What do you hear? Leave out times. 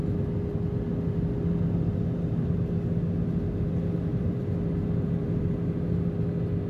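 Airliner cabin noise during descent: the steady drone of the jet engines and rushing air.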